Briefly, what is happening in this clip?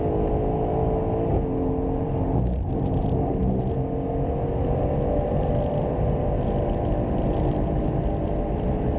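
2018 Aston Martin Vantage's twin-turbo V8 at full throttle, heard from inside the cabin, its pitch rising as it shifts up from fourth to sixth gear.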